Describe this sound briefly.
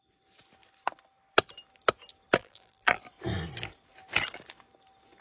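Pick hitting and digging into stony soil and bedrock: a run of sharp, irregular knocks.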